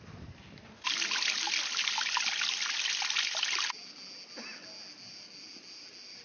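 Water trickling and splashing over rocks, loud, for about three seconds. It cuts off abruptly and gives way to a steady, high-pitched drone of insects.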